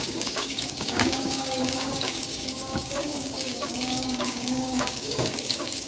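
Tomatoes and chillies sizzling and crackling in a hot grill pan on a gas stove: a steady hiss studded with small pops. A faint drawn-out voice can be heard in the background.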